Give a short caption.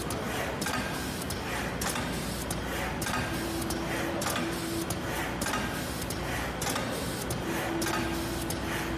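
Automatic face-mask folding machine running, its robot arm and feeders cycling.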